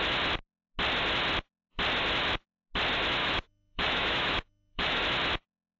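Loud pulses of static hiss, one each second, each about half a second long and cut off sharply, repeating six times and then stopping abruptly about five and a half seconds in.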